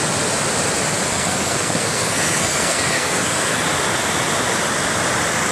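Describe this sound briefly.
Mountain stream rapids rushing and splashing over boulders below a waterfall: a loud, steady rush of white water.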